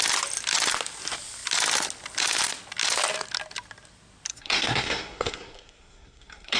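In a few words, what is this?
BB gun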